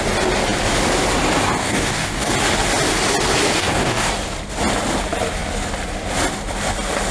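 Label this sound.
plastic bags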